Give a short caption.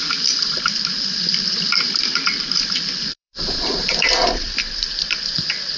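Underwater ambience during a scuba dive.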